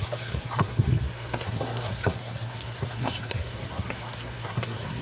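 A small fishing boat's engine running steadily with a low hum. Scattered short knocks and clicks from handling on board can be heard over it.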